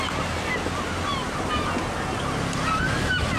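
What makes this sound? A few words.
gull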